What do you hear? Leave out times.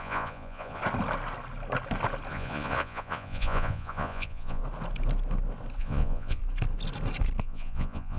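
Water rushing and splashing around a stand-up paddleboard as it rides a breaking wave, with a low rumble beneath.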